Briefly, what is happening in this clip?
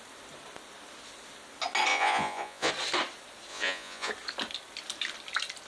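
Kitchen handling sounds: a brief pour of water into a rice cooker's inner pot.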